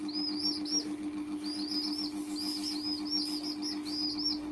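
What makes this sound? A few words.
chick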